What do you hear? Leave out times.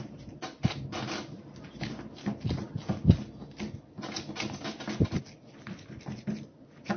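Hands in gloves kneading soft, wet yeast dough in a bowl.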